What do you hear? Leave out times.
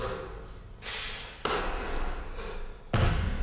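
Heavy thumps of foot stamps and forceful strikes in a Chen-style taiji cannon fist form, about ten at an irregular pace, each ringing on in a large bare hall.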